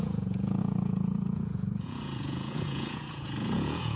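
Enduro motorcycle engine running at low revs close by as the bike crawls up over loose rock, dropping to a quieter, more distant engine sound after about two seconds. A short louder swell comes near the end.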